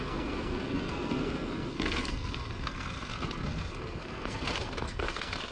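Downhill mountain bike running fast over rough trail: a steady rumble of tyres and rushing air on the camera microphone, broken by sharp clatters of the bike over bumps, the loudest about two seconds in and two more near the end.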